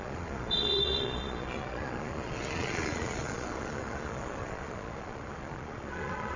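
Road traffic noise with a motor scooter passing close by, cut through about a second in by a brief, high-pitched vehicle horn toot, the loudest sound here.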